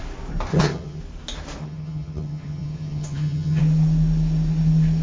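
KONE elevator's sliding car door closing, with a few knocks and clicks, then a click a little after three seconds in as a steady low hum starts up and grows louder: the lift's drive starting the car moving.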